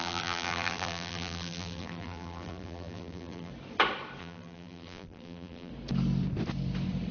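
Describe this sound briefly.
American Standard commercial toilet flushing through its chrome flush valve.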